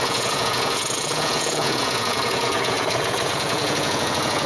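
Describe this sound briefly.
Classic Norton motorcycle engine idling steadily.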